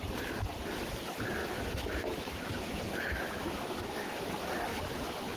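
Steady rush of flowing water from a mountain stream.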